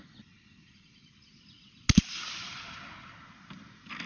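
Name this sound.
rifle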